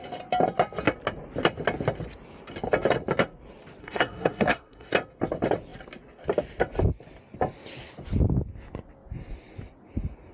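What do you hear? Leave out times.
Terracotta canal roof tiles knocking and clinking against one another as they are handled and set back in place: a long irregular run of sharp ceramic clinks, some with a brief ring.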